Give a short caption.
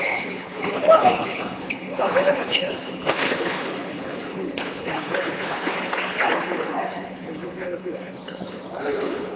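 Badminton rackets striking a shuttlecock in sharp, irregular hits, with voices chattering throughout and a steady low hum.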